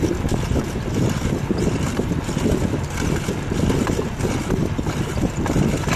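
Wind buffeting the microphone of a moving bicycle rider, a continuous low, fluttering rumble with a few faint knocks.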